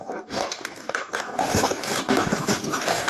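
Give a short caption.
A cardboard shipping box being cut open by hand: the packing tape is slit and the flaps pulled open, giving irregular scraping, tearing and cardboard rustling with small knocks.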